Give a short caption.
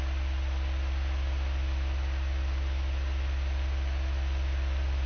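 Oscillating electric pedestal fan with three blades running steadily: a deep motor hum under an even rush of air.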